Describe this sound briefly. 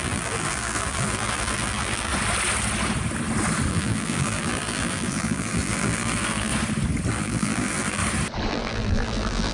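Bow wave of a sailing yacht rushing and splashing along the hull, with wind buffeting the microphone.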